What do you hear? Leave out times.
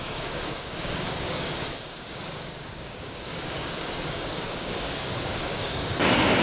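Rushing floodwater: a steady rush of fast-flowing water.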